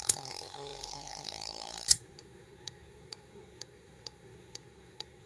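Small dry-test speakers on a Tesla coil interrupter output panel sounding the interrupter signal as steady buzzing tones, with sharp toggle-switch clicks as the outputs are switched off. After the third click, about one and a half seconds in, the tones cut off suddenly, leaving only faint ticks about twice a second.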